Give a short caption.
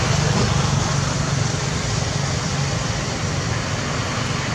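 Steady background noise: a low rumble under an even hiss, with no distinct events.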